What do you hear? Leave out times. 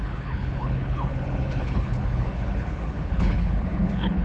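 Road traffic.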